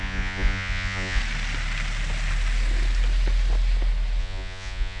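Wind on the microphone outdoors in snow: a steady low rumble with a hiss over it, slowly getting louder, with a few faint clicks.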